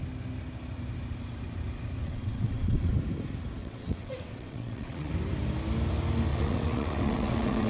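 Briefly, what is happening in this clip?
Mack LEU McNeilus rear-loader garbage truck driving up, its engine running with a steady hum that grows louder as the truck comes alongside.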